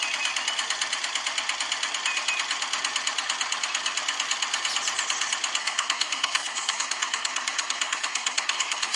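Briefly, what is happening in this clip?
Small motor of a miniature model engine running steadily with a fast, even buzz, driving a miniature water pump through a rubber-band belt.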